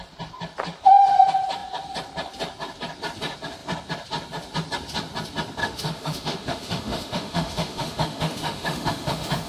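Steam locomotive hauling coaches. It sounds one short whistle blast about a second in, the loudest sound here. Its exhaust chuffs in an even rhythm of about four to five beats a second, growing louder as it approaches.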